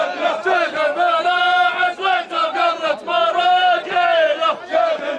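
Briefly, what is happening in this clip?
A group of men chanting loudly together in unison in repeated, shouted phrases: a men's folk chant.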